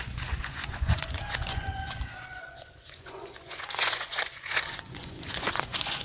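Leaves and twigs rustling and crackling in quick irregular bursts, with a lull about three seconds in and the busiest crackling near the end.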